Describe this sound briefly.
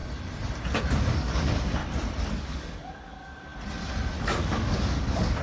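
Disco (UFO) amusement ride running empty on a test run.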